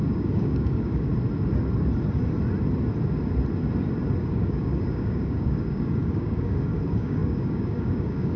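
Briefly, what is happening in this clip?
Cabin noise of an Airbus A220-300 climbing out at takeoff power, heard from a seat behind the wing.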